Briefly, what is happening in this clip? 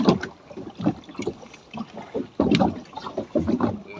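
Choppy sea slapping and knocking against a small boat's hull in a swell, in irregular bursts.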